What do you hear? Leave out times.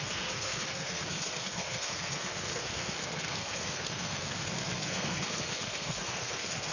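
Heavy rain pouring steadily onto a waterlogged road and puddles, an even hiss of falling water.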